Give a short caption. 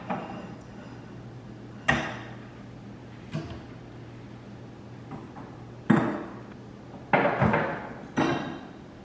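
Dishes being put away in kitchen cabinets.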